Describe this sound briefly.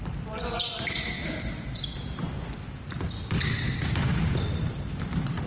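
Basketball game on a hardwood gym floor: the ball bouncing in repeated sharp knocks, with short high squeaks of shoes on the court and players' voices calling out, all echoing in a large hall.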